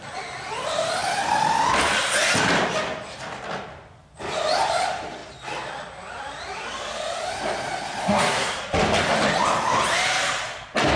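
Brushless electric motor and drivetrain of a 4x4 RC short course truck whining, rising in pitch as it accelerates and falling as it lets off, several times over. A few sharp knocks and thumps from the truck's wheels and body come in between, the loudest near the end.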